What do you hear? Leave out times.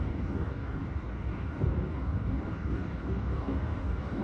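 Keikyu 1000 series electric train running, heard from inside the passenger car: a steady low rumble of wheels on rails, with a few brief louder knocks along the way.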